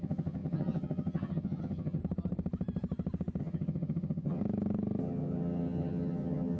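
Motor scooter engine running very close, first idling with an even beat of about ten pulses a second, then about halfway through rising to a steadier, smoother note as the throttle is opened.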